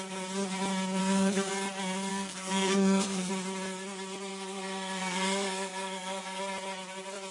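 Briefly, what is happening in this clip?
Bluebottle fly buzzing.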